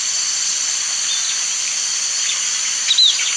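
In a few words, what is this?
munia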